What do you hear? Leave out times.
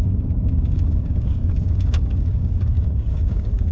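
Car driving on an unpaved dirt road, heard from inside the cabin: a steady low rumble of tyres and road noise, with many scattered small clicks and ticks.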